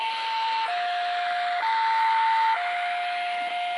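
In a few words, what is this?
radio receiver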